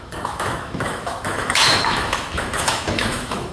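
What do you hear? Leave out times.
Table tennis ball clicking off the bats and bouncing on the table during a rally: a run of sharp, quick knocks.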